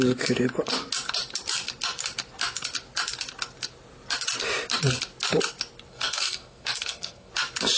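Many quick, irregular metal clicks and small rattles from the parts of a rifle lower receiver being handled and fitted during trigger assembly.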